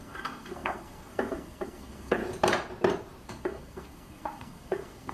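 Metal locking pliers clicking and clinking against the table and battery as a wire is clamped in their jaws: a string of sharp clicks and knocks, loudest about two and a half seconds in.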